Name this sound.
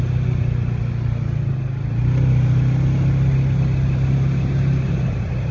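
ATV engine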